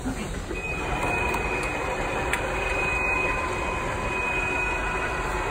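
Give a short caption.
A small electric motor whirring with a steady high whine.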